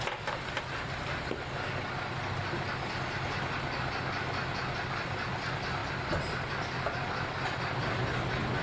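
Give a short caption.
5-ton dump truck tipping its load: the diesel engine runs under load.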